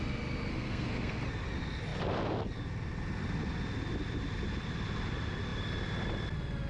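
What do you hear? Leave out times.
2017 Indian Scout 60's liquid-cooled V-twin engine running under way, over a steady rush of wind and road noise.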